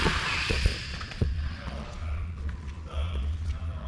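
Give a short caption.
Handheld camera handling and footsteps over a steady low hum.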